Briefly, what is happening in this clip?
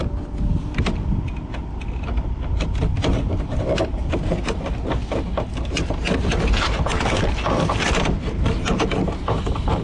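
Irregular clicks, knocks and rattles of a plastic cover and its screws being handled and fitted back in place after a bulb change, over a steady low rumble.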